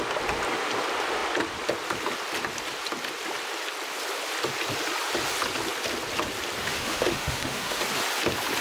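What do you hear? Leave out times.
Rushing white water of a shallow rapid, heard from a canoe running through it, with scattered knocks from the canoe and paddle.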